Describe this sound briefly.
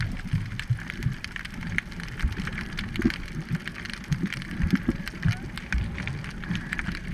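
Underwater sound picked up through a GoPro's waterproof housing while snorkeling.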